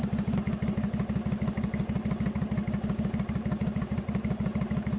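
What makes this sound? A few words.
motorcycle engine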